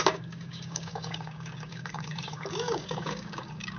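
Freshly boiled tea poured from an aluminium pot through a plastic strainer into a bucket of ice cream batter, splashing and trickling steadily, with a sharp knock near the start.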